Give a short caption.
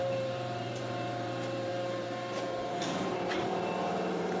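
Old Rockford hydraulic planer-type milling machine running.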